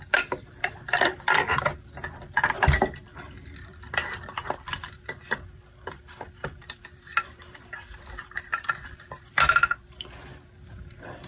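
Handling noise as an electric clock's metal movement is lifted out of its wooden case and set down: scattered clicks, scrapes and knocks of metal and wood, with a sharp knock about two and a half seconds in and the loudest one near the end.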